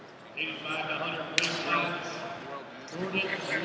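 Indistinct voices of people talking in a large sports hall, with a sharp click about one and a half seconds in.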